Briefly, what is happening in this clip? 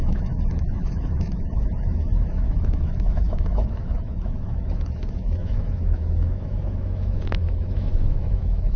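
Car driving slowly over a rough dirt road, heard from inside the cabin: a steady low rumble of engine and tyres.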